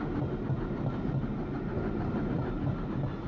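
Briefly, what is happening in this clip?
Passenger coaches rolling past close by, their wheels clacking over the rail joints in a steady run.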